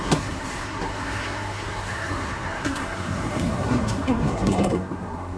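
The car of a 1992 Schindler hydraulic elevator running with a steady hum, with a sharp click about a third of a second in as a car button is pressed. A tone slowly falls in pitch through the middle, and the background hiss drops away near the end.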